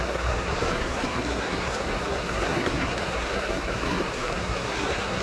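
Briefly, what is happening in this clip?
Steady rushing of a flowing river current carrying flecks of foam.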